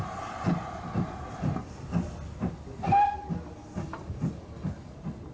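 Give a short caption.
A train running past.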